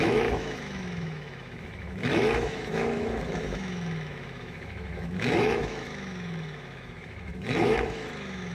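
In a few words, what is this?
car exhaust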